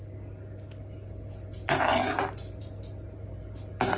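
A metal spoon clinks against a bowl of thick white sauce, about two seconds in and again near the end; the first clink is followed by a brief wet stir through the sauce. A steady low hum runs underneath.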